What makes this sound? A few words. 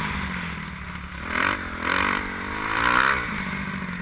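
motorcycle engine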